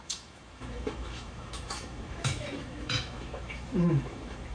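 Eating sounds: chewing and mouth noises with a few sharp clicks, and a short hummed "mm" with falling pitch about four seconds in.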